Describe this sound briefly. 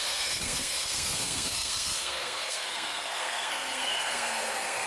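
A few light knocks.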